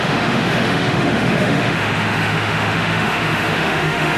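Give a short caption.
A heavy engine or machine running steadily.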